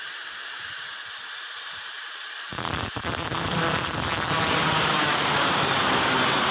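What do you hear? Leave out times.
Angle grinder with a cutting disc spinning up to a steady high whine and cutting into a steel bolo blade in several stretches of harsh grinding.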